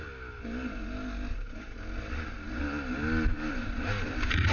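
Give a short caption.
A 250-class enduro dirt bike's engine revving up and down over rough single track, its pitch rising and falling with the throttle.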